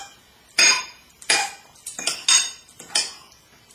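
Table knife slicing soft canned peach pieces in a ceramic bowl, the blade clinking against the bowl's bottom: about six sharp clinks at a fairly even pace.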